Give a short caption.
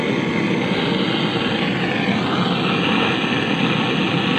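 Gas brazing torch flame burning steadily against the copper pipe joints of a refrigerator compressor, a constant rushing noise.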